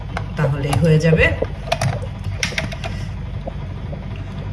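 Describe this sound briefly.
Scattered plastic clicks and knocks from an electric sandwich maker as its lid is shut and its wind-up timer dial is handled to set a five-minute grill.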